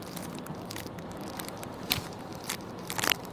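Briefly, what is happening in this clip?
Low steady rumble of a car being driven, with irregular clicks and crackles over it.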